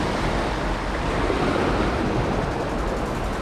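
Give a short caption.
Steady rushing of turbulent tailwater boiling up below a dam, with wind buffeting the microphone.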